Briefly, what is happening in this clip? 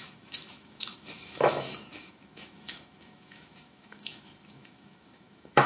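Close-up crunching and chewing of Flaming Hot Cheetos.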